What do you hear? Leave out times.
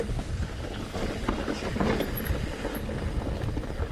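Wind rumbling on the microphone as a mountain bike rides a dirt single track, with a few sharp clicks from the bike.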